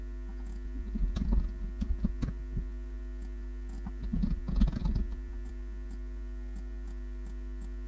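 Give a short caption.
Steady electrical hum with three short runs of computer mouse clicks and keyboard tapping.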